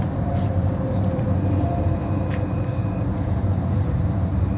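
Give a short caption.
Steady low outdoor rumble, with faint thin high tones now and then.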